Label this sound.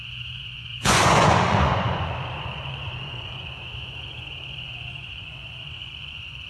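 shotgun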